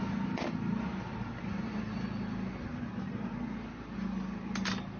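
Sharp clicks and knocks as a graphics card's aluminium heatsink and plastic fan shroud are handled and fitted together: one loud click about half a second in and a quick double click near the end, over a steady low hum.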